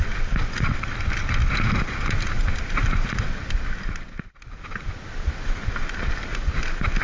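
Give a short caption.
Mountain bike riding over a rough grassy trail: a steady rush of tyre and wind noise with frequent rattles and clicks from the bike, wind buffeting the microphone.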